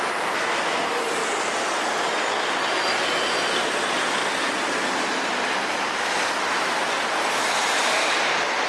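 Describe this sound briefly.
Steady road traffic: cars, vans and articulated lorries driving past one after another, engines and tyres running.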